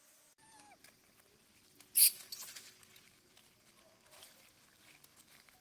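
A monkey gives one short, harsh call about one and a half seconds in, the loudest sound here. Fainter calls and clicks come before and after it.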